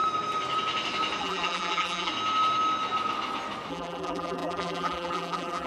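Roller-coaster mine train running along its track, with a steady high squealing tone over the rumble. The squeal starts just after the beginning, fades out a little past two and a half seconds in, and returns near the end.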